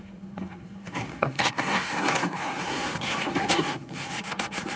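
Edge of an old plastic gift card scraping and rubbing along grid paper, pressing it into a crease against the dollhouse wall. A few light clicks at first, then steady scratchy rubbing from about one and a half seconds in.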